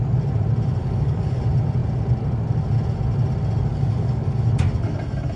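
A 2000 3-ton Bard wall-hung heat pump running in cooling mode with a steady low hum and a thin steady tone. About four and a half seconds in there is a sharp click as the unit shuts off: the tone stops, the hum drops, and a faint falling tone fades away.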